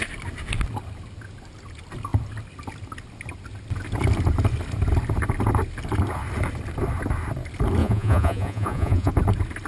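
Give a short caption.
Water sloshing and slapping against a kayak hull as it is paddled, picked up through a camera mounted on the hull.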